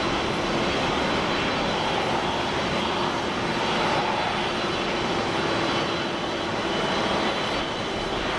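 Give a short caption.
Boeing 747-400's four jet engines running at taxi power as the airliner taxis past, a steady jet noise with a few held tones.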